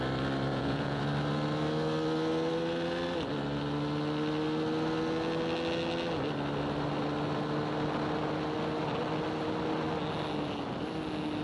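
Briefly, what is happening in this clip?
Small motorcycle engine heard onboard at racing speed. Its pitch climbs under throttle and drops sharply at each shift or roll-off, several times over, as the bike works through the corners of a lap.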